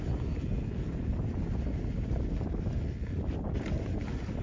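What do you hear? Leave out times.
Wind rushing over the camera microphone on a Commencal Meta TR29 mountain bike riding down a dry dirt singletrack, with the steady rumble of the tyres on the trail and a few short clicks and rattles from the bike.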